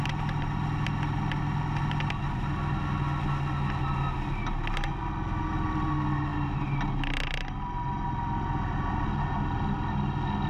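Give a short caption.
Mercedes-Benz Vito van driving, its engine running steadily under way with road noise.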